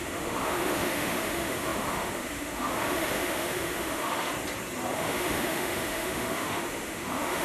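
Air rowing machine's fan flywheel whooshing, swelling with each pull and fading on the recovery, roughly every two seconds.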